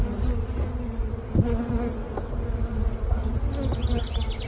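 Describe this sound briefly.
Honeybees buzzing in numbers around an open hive: a steady hum. A few light knocks sound now and then.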